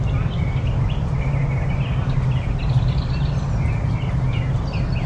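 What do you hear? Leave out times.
Small garden birds chirping over and over throughout, over a steady low hum.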